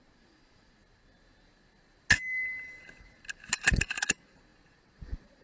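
A single shot from a .177 FX Dreamline PCP air rifle: a sharp crack about two seconds in, with a ringing tone fading over about a second after it. About a second later comes a quick run of metallic clicks and clunks, then a low bump near the end.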